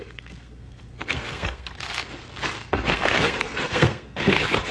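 Plastic and paper packaging crinkling and rustling in irregular bursts as an item is unwrapped and handled, louder from about three seconds in.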